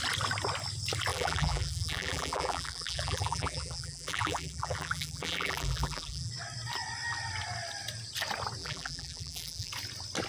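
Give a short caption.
Irregular squelching and sloshing footsteps through a wet, muddy rice paddy, with grass swishing against the legs, over a steady high insect buzz.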